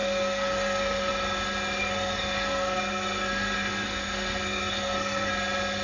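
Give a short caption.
Brewery pump running steadily, recirculating caustic cleaning solution through the lines and sight glass: a constant hum with several fixed tones that does not change.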